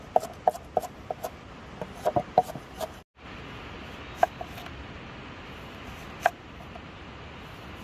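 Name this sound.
knife chopping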